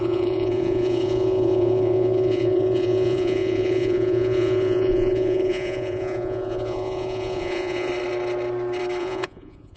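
Drill press running with a steady motor hum while drilling holes through an aluminium antenna-boom tube. The run is louder for the first half, and the hum cuts off suddenly about nine and a half seconds in when the press is switched off.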